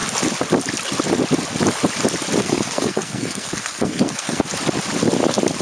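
Water rushing and splashing along the outrigger float of a Hobie Tandem Island sailing trimaran moving through choppy water, with wind buffeting the microphone in uneven gusts.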